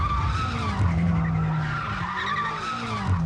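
BMW M5's twin-turbo V8 revving hard as the car drifts, its pitch rising and falling several times, with the rear tyres squealing and smoking on the tarmac.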